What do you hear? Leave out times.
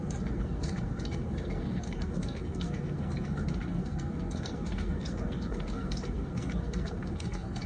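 Small dog lapping water from a bowl, a long run of quick, irregular wet tongue clicks. It is the heavy thirst of a dog on diuretics for congestive heart failure.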